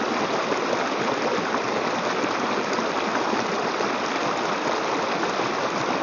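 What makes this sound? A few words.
river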